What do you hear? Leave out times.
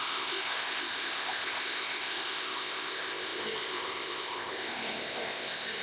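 Hand-held hair dryer running steadily, blow-drying hair.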